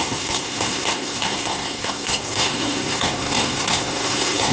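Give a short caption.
Metal spatula scraping and clacking against a steel wok in quick, irregular strokes as fried rice is tossed and stir-fried until dry and loose, over a steady light sizzle.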